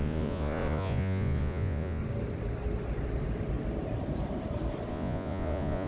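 Road traffic noise at a busy junction: a steady rumble of vehicles, with one passing close about half a second in. A faint steady whine joins from about three and a half seconds in.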